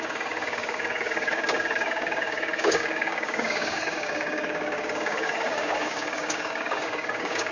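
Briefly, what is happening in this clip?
Massey Ferguson tractor engine running steadily while driving, heard from inside the cab, with scattered clicks and rattles from the cab.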